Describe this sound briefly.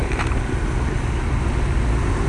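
Motorcycle engine running steadily at road speed, with wind rush on the helmet-mounted camera. The engine note holds level.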